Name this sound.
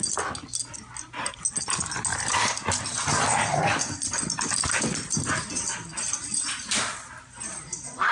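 dog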